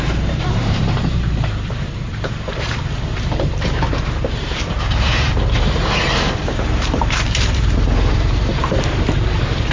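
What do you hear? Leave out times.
Diesel engine of a Thaco Forland truck loaded with about 18 tons of acacia logs, running with a steady low rumble as it crawls slowly up a rocky forest track. Scattered knocks and clicks of stones run through it.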